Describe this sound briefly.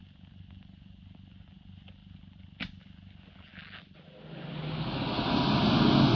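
A car drives up.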